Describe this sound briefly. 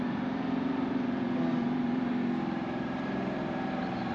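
Diesel semi truck engine running at low revs as the tractor-trailer rolls slowly past.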